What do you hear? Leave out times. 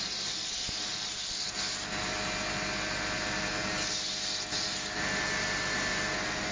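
Electric pressure washer running steadily, its motor hum under the hiss of the water jet as it is forced into the blocked drain of an air conditioner's indoor-unit drip pan to clear the clog.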